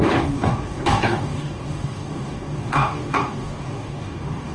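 Steel bar stock and a steel tube clanking and clinking against each other and a cast-iron bench vise as a hard steel sample is set up for a ball-bounce hardness test. There are several clanks in the first second or so, then two sharp metallic taps about three seconds in.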